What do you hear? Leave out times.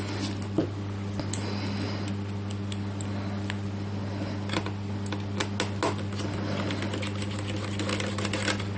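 Small Phillips screwdriver driving screws back into a laptop's drive support bracket: scattered faint clicks and ticks of the bit against the screws and metal, a few sharper taps among them, over a steady low hum.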